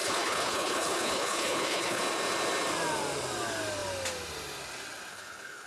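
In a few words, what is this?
vacuum cleaner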